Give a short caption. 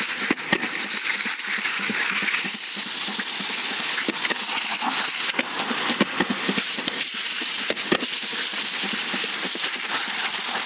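Skate wheels rolling fast over concrete pavement: a steady, loud rolling rattle with many sharp clicks and knocks throughout.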